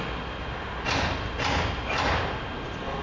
Bachweg, Ischgl, Österreich - Ischgl Dorf
Aussenaufnhame in Ischgl. Baulärm, Fahrzeuggeräusche.
Ischgl, Austria, 3 June 2019